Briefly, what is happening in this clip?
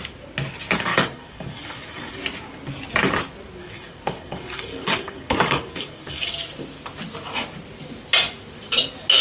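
A spoon folding flour into cake batter in a plastic bowl, scraping and tapping against the bowl at irregular intervals.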